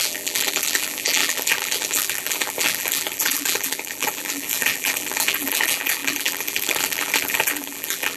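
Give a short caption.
An egg frying in a small non-stick pan, sizzling with a dense crackle of sharp spits and pops.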